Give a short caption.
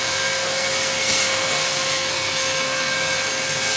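Vacuum cleaner running steadily, its motor giving a constant whine over a loud rushing hiss.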